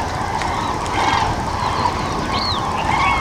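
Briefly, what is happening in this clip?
A large flock of water birds calling all at once, a steady, dense chorus of honking calls with short, higher calls rising and falling over it.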